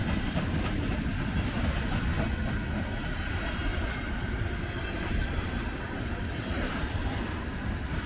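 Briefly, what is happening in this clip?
CN freight train of covered hopper cars rolling past at a level crossing, its cars and wheels on the rails making a steady, mostly low rumble.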